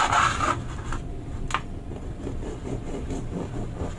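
Knife sawing through the crust of a baked brioche: a rasping stroke in the first second, then a single light click a little before two seconds.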